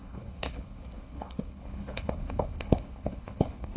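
Plastic dome of a large googly eye clicking as a thumb presses and pops it again and again. The small sharp clicks come irregularly, about three a second, with the loudest about half a second in.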